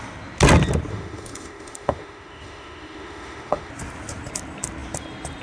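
Large kitchen knife striking a thick wooden chopping board: one loud thump about half a second in, two lighter knocks, then a quick run of light chopping taps, about four a second, as garlic is minced.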